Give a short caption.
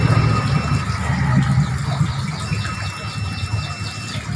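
Water running and splashing as fish are washed by hand in a basin, over a steady low hum.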